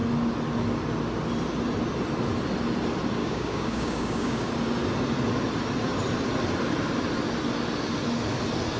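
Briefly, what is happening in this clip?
N700A Shinkansen train running past the platform as it pulls out and picks up speed.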